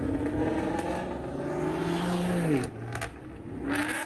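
Car engine revving hard as the car accelerates away: the pitch climbs for a few seconds, drops sharply at a gear change, then climbs again in the next gear. A couple of sharp cracks come just after the shift.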